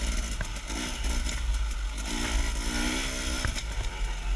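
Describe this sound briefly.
KTM dual-sport motorcycle engine revving up and down as the bike is ridden over a rough dirt trail.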